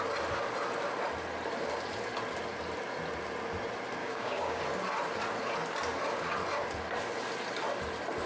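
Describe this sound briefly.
Wooden spatula stirring a sauce of water, soy sauce and sugar simmering in a wok, with light scraping and tapping against the pan and a soft sizzle.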